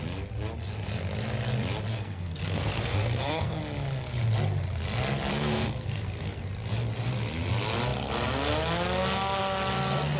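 Several demolition-derby compact cars' engines revving at once, their pitch climbing and falling over and over above a steady engine rumble.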